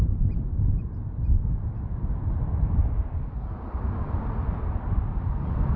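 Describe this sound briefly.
Low rumble of a narrow-gauge steam train running away along the line.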